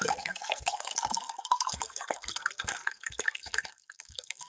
Filling different glasses (small, medium and large) with liquid.